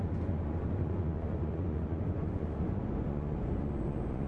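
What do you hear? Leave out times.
A 2001 Nova Bus RTS-06 transit bus running, heard from inside.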